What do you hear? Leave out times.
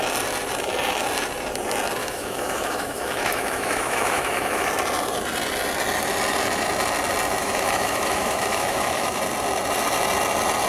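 Handheld propane torch burning steadily, a hissing flame playing on a steel axle tube to heat it before welding.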